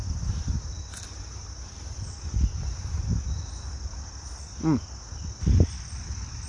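A man tasting a raw Japanese knotweed shoot: a few dull low bumps and a short "mm" about four and a half seconds in, with a steady high-pitched trill running underneath.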